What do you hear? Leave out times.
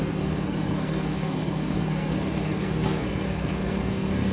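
Steady hum and hiss of commercial kitchen equipment at a stove and grill.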